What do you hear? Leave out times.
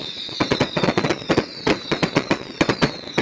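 Ground fountain fireworks spraying sparks: a steady high hiss laced with falling whistles.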